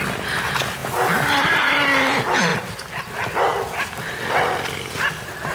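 Horses running loose across a grass paddock, their hoofbeats thudding irregularly, with a drawn-out animal call lasting just over a second about one and a half seconds in.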